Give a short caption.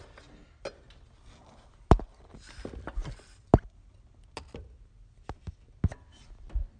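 Irregular light clicks and knocks of hands and phone against the engine's metal intake area.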